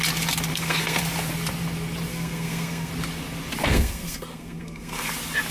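Steady low hum inside a car, with a few light clicks early on and one heavy thump about three and a half seconds in.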